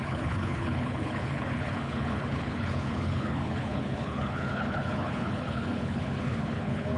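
Diesel engines of a Kubota compact tractor and a Kubota wheel loader running as they drive slowly past, a steady low engine sound.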